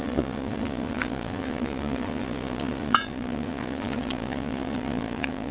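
Small metal camp kit being handled: one sharp metallic clink with a short ring about two and a half seconds in, and a few fainter ticks and taps, over a steady low hum and hiss.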